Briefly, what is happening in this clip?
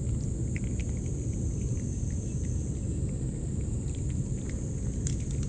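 A cat licking and chewing wet cat food from a shallow metal dish close to the microphone.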